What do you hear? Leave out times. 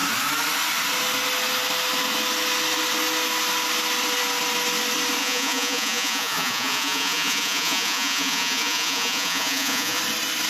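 Drill bit sharpener running steadily: a small electric motor's constant hum and whine under a grinding hiss.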